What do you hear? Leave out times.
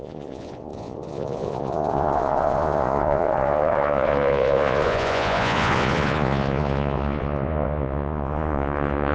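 Fighter jet, a Hellenic Air Force F-4 Phantom, making a low-level pass through a valley.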